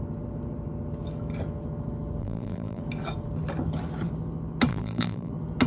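Wire whisk stirring thick cocoa batter in a ceramic bowl, its wires clinking and knocking against the side of the bowl, with the sharpest knocks about four and a half and five and a half seconds in.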